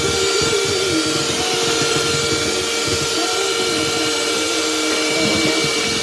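Electric hand mixer running at speed, its twin beaters whisking a thin, frothy batter in a plastic bowl. The motor gives a steady whine, with a lower tone that wavers slightly as the beaters move through the batter.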